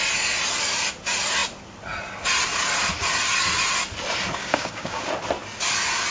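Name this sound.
aerosol can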